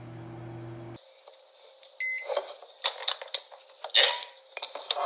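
Microwave oven running with a steady hum that cuts off about half a second in. A single short beep follows about a second later, then a run of sharp clicks and clatter, loudest about three and a half seconds in.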